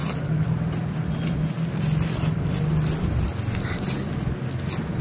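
Clear plastic packaging crinkling and rustling in short irregular crackles as folded cloth is pulled out of it, over a steady low hum.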